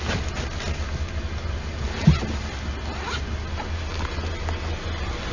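Backpack zipper pulled in several quick rasping strokes, with a soft thump from the bag being handled about two seconds in.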